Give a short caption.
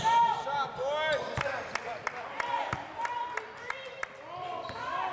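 Basketball game sound in a gym: a ball bouncing on the hardwood court with repeated knocks, mixed with players' and spectators' voices calling out, all echoing in a large hall.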